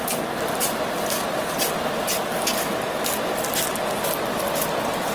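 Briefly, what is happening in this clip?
Tram approaching slowly round a curve, with a steady running hum.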